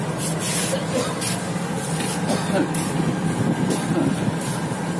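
Diesel locomotive running with a steady low drone, its engine at idle, with brief faint hisses and distant voices over it.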